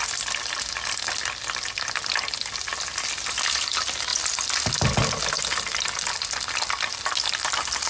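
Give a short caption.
Breaded bread rolls frying in hot oil.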